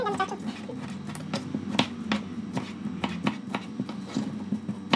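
Kitchen knife chopping tomatoes on a plastic cutting board: irregular sharp taps of the blade striking the board, with softer handling of the cut pieces.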